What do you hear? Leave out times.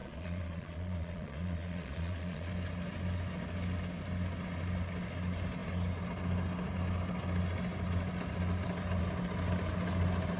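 Tracked rice combine harvester's engine running steadily with a low pulsing hum as it cuts, growing steadily louder as the machine comes closer.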